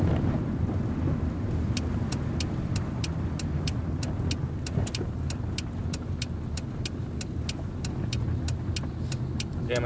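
Steady engine and road rumble inside a car's cabin as it turns at a junction. From about one and a half seconds in, a turn-signal indicator ticks evenly at about three ticks a second. There is one short knock about halfway through.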